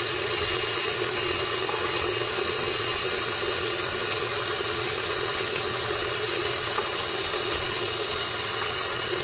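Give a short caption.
KitchenAid Classic Plus stand mixer's motor running steadily at low speed (speed 2), its flat beater mixing cookie dough in the stainless steel bowl.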